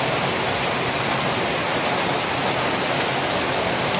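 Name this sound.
rain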